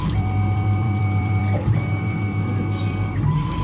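Tormach PCNC 1100 CNC mill peck-drilling a hole in a metal block: steady spindle and motor whine with a low hum, the whine stepping to a different pitch about every second and a half as the drill pecks down and retracts.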